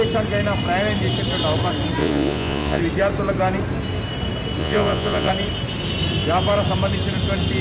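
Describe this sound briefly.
A man speaking continuously into press microphones, with a steady low background rumble underneath.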